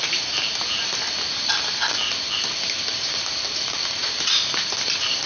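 Crickets and other insects chirping, a steady high trill with a second insect chirping in short repeated pulses. Scattered light clicks of a ladle and chopsticks against bowls and a metal hotpot.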